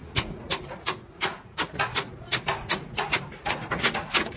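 Rapid, irregular sharp taps or knocks, about three or four a second.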